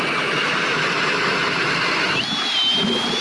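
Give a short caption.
Milwaukee M18 Fuel cordless drill spinning an Eskimo 8-inch pistol bit ice auger as it bores through thick ice: a steady, loud motor whine over the grinding of the blades in the ice.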